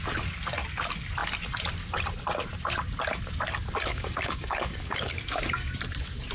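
A dog lapping water from a stainless steel bowl: a quick run of wet laps, several a second.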